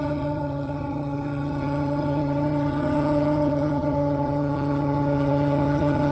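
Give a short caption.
Diesel locomotive approaching along the track, its horn held in one long steady note over the low rumble of its engine, growing steadily louder as it nears.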